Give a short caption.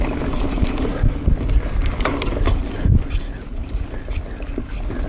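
Mountain bike running fast downhill on a dirt singletrack: steady tyre noise on the dirt.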